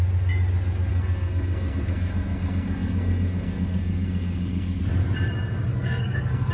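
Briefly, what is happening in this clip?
Diesel locomotive working hard with a heavy low rumble, sounding its air horn in salute: two short blasts.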